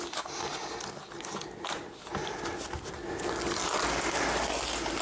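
Rustling and scraping with scattered sharp clicks, from hands working a sealing band along the metal frame of a folding attic stair. The noise grows denser and louder about three and a half seconds in.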